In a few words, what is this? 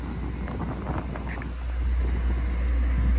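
wind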